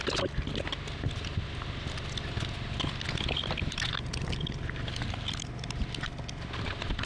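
Irregular light clicks and taps of hand tools and small metal parts being handled while refitting the intake flapper linkage and its spring, over a steady low hum.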